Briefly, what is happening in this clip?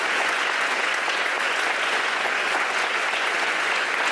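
Audience applauding, a dense, steady clapping that holds at the same level throughout.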